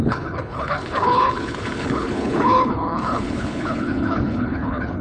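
Canada geese honking: a run of calls about a second in and another cluster near three seconds, over steady low background noise.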